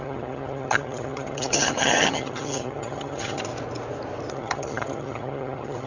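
A few light clicks and scrapes of a metal pick working at the plastic drive gear and clip on a lawn mower's wheel axle, with a short louder scrape about 1.5 seconds in, over a steady low hum.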